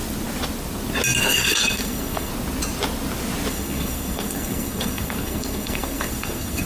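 Metal cutlery clinking against ceramic plates and bowls as people eat: a short cluster of ringing clinks about a second in, then a few faint light taps.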